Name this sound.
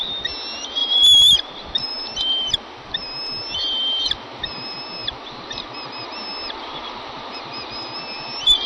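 eaglet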